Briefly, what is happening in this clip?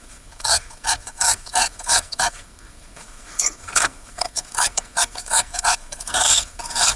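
High-carbon steel knife blade stroked across the coarse side of a two-sided sharpening stone to establish an edge.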